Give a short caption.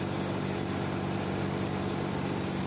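Tractor-driven wheat thresher running steadily: the tractor engine's steady hum under the broad rushing noise of the thresher's spinning drum and pulleys working through straw.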